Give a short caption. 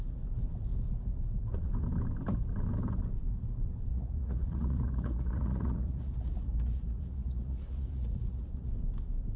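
Car driving slowly, heard from inside the cabin as a steady low rumble of engine and tyre noise, with scattered light clicks.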